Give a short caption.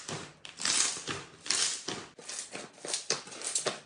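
Fluffy cotton-type slime squeezed and kneaded by hand, giving crackly, squishy pops with each squeeze.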